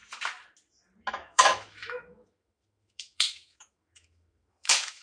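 Four short bursts of sharp cracking and crunching, the loudest about one and a half seconds in: the last roots of a Premna being cut and snapped as its root ball is worked free of the pot.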